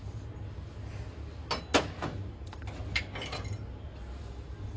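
Brass utensils clinking and knocking against each other as they are handled: a few sharp metallic clinks with a short ring, the loudest about two seconds in, a cluster a second later and one more near the end, over a low steady hum.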